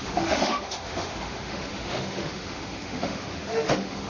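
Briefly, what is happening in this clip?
Hidromek HMK220 excavator's diesel engine running steadily while its VTN CI200 hydraulic scrap shear cuts scrap steel, with repeated sharp metallic snaps and clanks.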